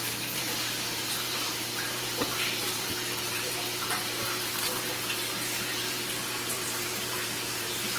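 Water circulating in a saltwater reef aquarium: a steady trickling, running-water sound over a low, even hum, with a single sharper click about two and a half seconds in.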